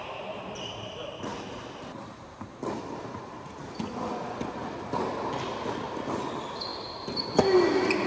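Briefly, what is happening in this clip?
Tennis doubles rally on an indoor hard court: sharp racket strikes and ball bounces echoing in a large hall.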